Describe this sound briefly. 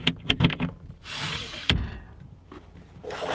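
Clicks, knocks and clatter of wooden boards and camp kitchen gear being handled and moved about.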